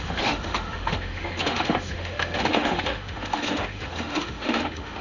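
Rapid, irregular metallic clicking and clinking of hand tools and metal parts being worked on a motorcycle, over a low steady hum.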